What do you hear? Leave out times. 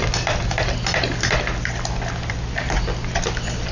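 Bernese Mountain Dog eating kibble with steak and gravy from a stainless steel bowl: sloppy chewing with irregular clicks and clinks against the bowl, busier in a few spells. A steady low hum runs underneath.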